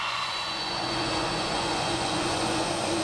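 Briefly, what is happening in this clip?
Jet engines of a Boeing 747-400 taxiing close by.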